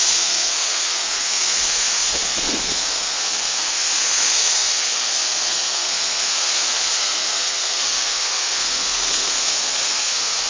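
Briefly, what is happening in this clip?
Heavy rain pouring in a gusty storm wind.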